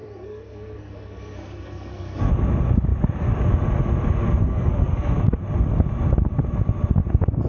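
Wind rushing over the microphone of a camera held by a pillion rider on a moving motorcycle, with the ride's road and engine noise underneath. It starts suddenly about two seconds in, after a quieter stretch, and stays loud and rough.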